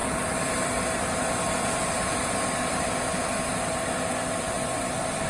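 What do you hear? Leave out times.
Case IH Axial-Flow 6150 combine harvester running under load while harvesting triticale: its engine and threshing machinery make a continuous drone with several steady whining tones over it.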